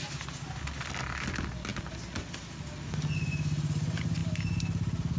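A low, pulsing engine hum that gets louder about halfway through, with a few sharp clicks in the first half.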